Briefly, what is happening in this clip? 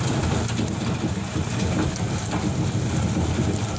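Zeno wood grinder shredding a wooden pallet: the machine runs steadily under load with a low hum, while the rotor breaks the boards into chips in a dense, continuous crackle of splintering wood.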